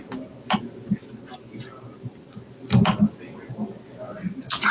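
A few computer mouse clicks in a quiet room, the loudest a quick pair about three seconds in. Near the end comes a breath into the microphone that fades out over about a second.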